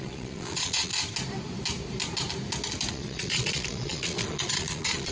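Roller coaster train in its loading station: rapid, irregular mechanical clicking, typical of lap-bar restraints ratcheting down, over a steady low hum.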